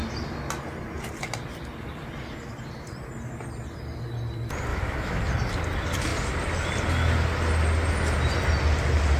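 Outdoor background noise: a low rumble under a steady hiss, with the rumble growing louder over the last few seconds.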